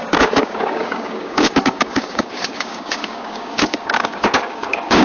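Handling noise from a webcam being moved around: a quick, uneven run of loud knocks, clicks and rustles as the microphone is bumped and rubbed.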